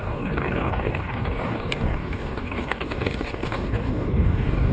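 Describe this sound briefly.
Wind buffeting the microphone over the rumble of mountain bike tyres rolling on a loose, rocky dirt trail, with scattered sharp clacks and rattles from the bike on the rocks.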